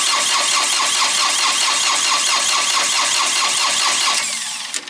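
A mini excavator's Kubota three-cylinder diesel engine is cranked on its starter with a quick, regular chug, without starting. The cranking stops about four seconds in. The injector lines are loosened so fuel squirts out at the injectors, a check of fuel delivery for the engine's hard starting.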